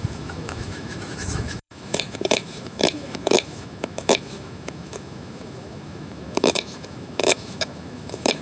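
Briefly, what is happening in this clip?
Kitchen knife slicing a red onion on a round wooden cutting board.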